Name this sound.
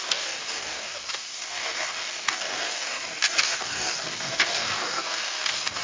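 skis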